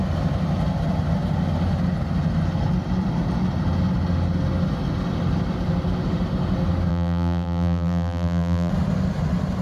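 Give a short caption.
Kubota DC-105X crawler combine harvester's engine running steadily under working load in a low, even hum that swells slightly now and then.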